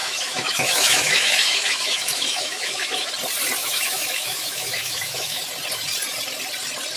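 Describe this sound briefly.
Marinated chicken pieces frying in hot mustard oil in a kadhai over a high flame, a steady sizzling hiss that swells a little now and then.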